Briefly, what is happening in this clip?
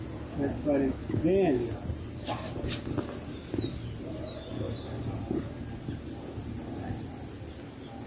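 Crickets chirping in a steady, fast-pulsing high-pitched trill, with a few soft knocks.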